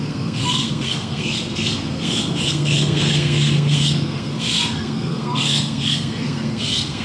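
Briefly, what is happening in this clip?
Birds chirping: quick runs of short, sharp chirps repeated throughout, with a few faint short rising whistles, over a low background hum.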